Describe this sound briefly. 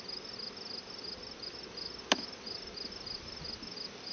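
Crickets chirping steadily in the surrounding grass.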